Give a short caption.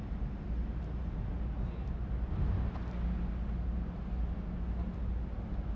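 Steady low drone of the docked Cunard cruise ship Queen Elizabeth's onboard machinery: a deep, even hum with a fainter steady tone above it.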